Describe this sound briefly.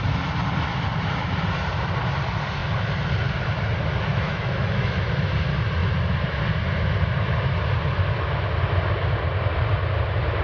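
KLM Boeing 737 airliner landing and rolling out along the runway, its jet engines making a steady rush and rumble.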